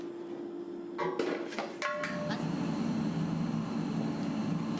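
A large hammered metal degh (cooking cauldron) being handled, with a quick cluster of ringing metal clanks about a second in. A steady workshop machine hum runs beforehand, and a louder steady machine noise takes over after the clanks.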